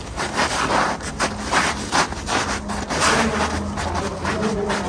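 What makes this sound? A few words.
footsteps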